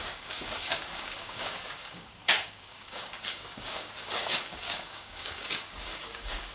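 Footsteps of a person walking through a house, a run of soft, irregular steps, with one sharper knock about two and a half seconds in.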